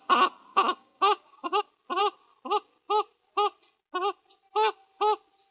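Black-crowned night heron calling: a steady series of short calls, about two a second, each rising and falling slightly in pitch.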